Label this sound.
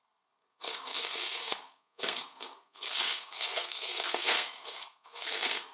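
plastic wrapping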